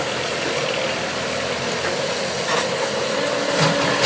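A loaded dump truck's diesel engine runs steadily as the truck drives off over rough ground. A few sharp knocks and rattles come through over the second half.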